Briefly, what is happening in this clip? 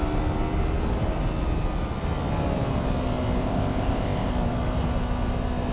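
A 2018 Yamaha YZF-R3's parallel-twin engine running at steady cruising revs.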